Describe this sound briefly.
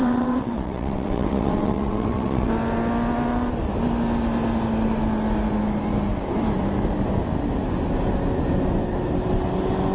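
Motorcycle engine and exhaust under way.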